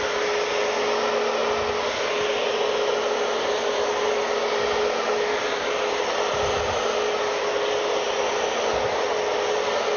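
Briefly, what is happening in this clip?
Hair dryer with a diffuser attachment running steadily: an even rush of air with a constant whine from its motor, used to scrunch-dry permed hair.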